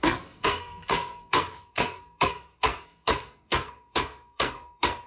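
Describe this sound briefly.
Hammer blows on a gear puller's bolt, trying to drive the pulley off a VW Beetle generator.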